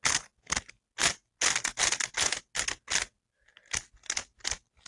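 Modded 3x3 speed cube being turned quickly by hand: a run of sharp plastic clicks as the layers snap round. There is a short pause a little after the middle, then a few more turns.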